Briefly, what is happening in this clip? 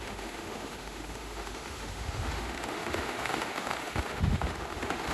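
Heavy rain falling in a strong wind, an even hiss of rain with irregular low gusts buffeting the microphone.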